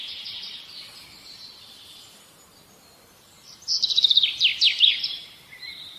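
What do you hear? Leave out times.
A songbird singing.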